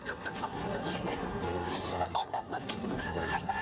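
Overlapping chatter of several people over the steady low hum of a motor vehicle's engine.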